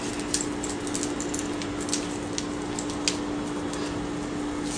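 Raw 80% lean ground beef being patted and pressed between the hands into a patty: soft, irregular squishy pats and light ticks, with a steady low hum underneath.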